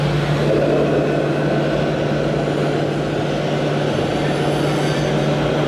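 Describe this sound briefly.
Radio-controlled scale tipper truck running with a steady truck-engine drone that holds level throughout.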